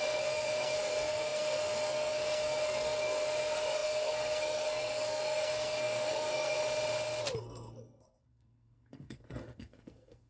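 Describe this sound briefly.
X20V cordless drill running at speed, turning the shaft of an unloaded wind turbine generator.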